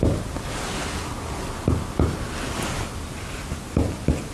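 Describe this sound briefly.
Chest percussion: a finger tapping on a finger laid flat on a man's bare chest wall, two quick taps at each spot.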